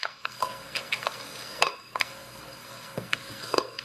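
A spatula stirring and scraping thick buttercream filling in a glass measuring jug, with scattered knocks of the spatula against the glass.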